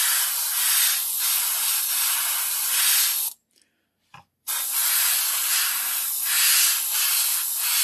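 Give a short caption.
Airbrush spraying black Stynylrez primer onto small plastic model parts.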